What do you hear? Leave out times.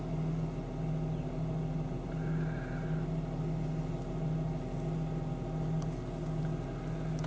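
Vehicle engine idling, heard from inside the cabin.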